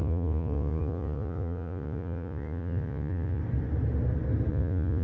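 Steady low rumble with a few faint short chirps above it.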